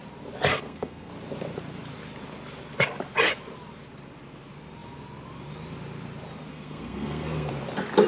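Off-road 4x4 engine running steadily as it crawls up a rutted dirt trail, swelling a little near the end, with a handful of sharp clicks or knocks.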